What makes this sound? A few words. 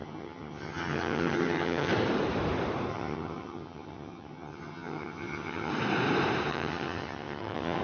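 sea waves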